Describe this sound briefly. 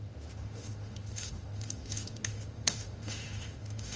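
White homemade slime being kneaded, stretched and folded by hand, with irregular sticky clicks and small pops.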